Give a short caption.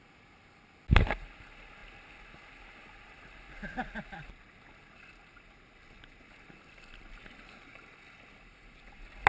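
Paddling a plastic sit-on-top kayak through a shallow rocky riffle: water rushing and splashing along the hull, with many short knocks and clacks from the paddle and hull.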